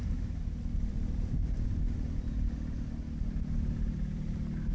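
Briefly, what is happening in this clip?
Low, steady rumble with a faint hum in it, with no distinct events.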